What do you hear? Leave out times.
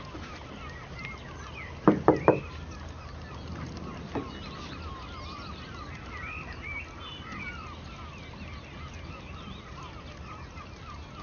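Many birds calling steadily in the background.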